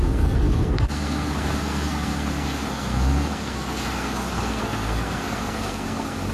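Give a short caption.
Jeep Gladiator driving slowly on a trail.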